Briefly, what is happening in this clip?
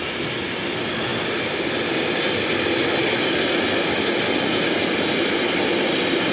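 Container freight wagons rolling past close by.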